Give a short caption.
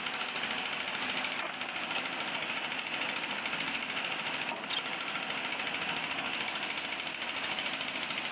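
Hyundai 220-9S crawler excavator's diesel engine running steadily while the machine swings and digs with its bucket.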